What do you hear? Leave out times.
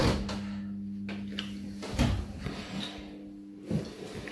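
Several knocks and clunks.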